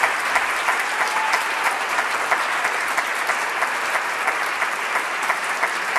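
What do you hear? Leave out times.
Theatre audience applauding steadily, a dense crackle of many hands clapping, with a few voices calling out now and then during the curtain call.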